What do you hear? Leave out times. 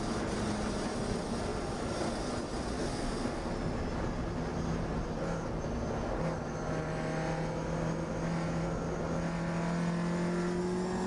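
Classic race car's engine heard from inside the cockpit, pulling hard under acceleration with the note climbing steadily.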